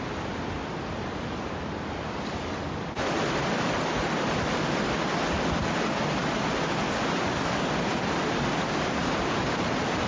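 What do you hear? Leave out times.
Rushing river rapids in high water, a steady roar of churning water.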